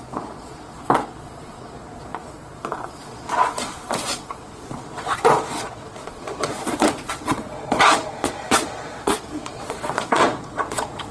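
Knife chopping on a thin flexible plastic cutting sheet, then the sheet flexing and rubbing as it is lifted and tipped, the knife set down and a hand rubbing across the board. Irregular knocks and short rustles, a few of them sharp and louder.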